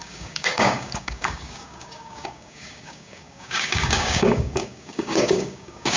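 Clear plastic Pelican-style hard case being opened: a sharp snap of its latch about half a second in, then several bursts of plastic knocking and handling noise as the lid is swung open and the case is moved about.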